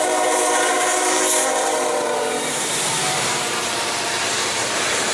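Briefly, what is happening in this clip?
Freight train locomotive's air horn sounds a short blast.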